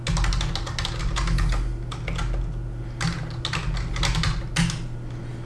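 Typing on a computer keyboard: quick runs of key clicks that stop about five seconds in, over a low steady hum.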